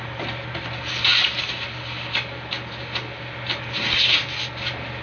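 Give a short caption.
Gas torch working a sheet-metal patch on a car body panel.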